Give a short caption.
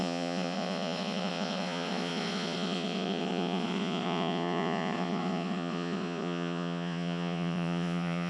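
Street diesel pickup truck's engine running hard under load on a pull.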